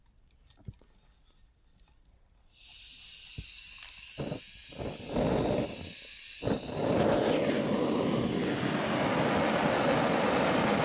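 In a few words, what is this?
hiss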